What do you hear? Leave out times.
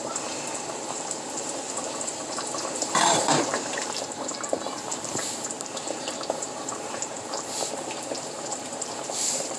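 A metal serving spoon scraping and clinking against a pot as chicken and gravy are scooped out.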